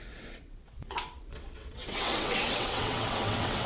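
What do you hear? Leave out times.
Water running from a tap into a sink.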